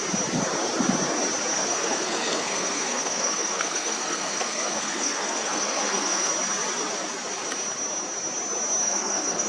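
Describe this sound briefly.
Steady savanna ambience: a continuous high-pitched insect drone over an even hiss.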